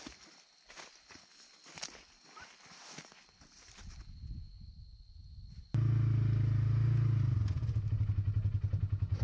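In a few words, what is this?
utility vehicle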